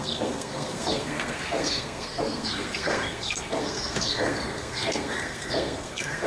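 Small birds chirping and whistling in short calls in the background, over steady mouth-chewing sounds of a man eating rice and fish curry by hand, about two chews a second.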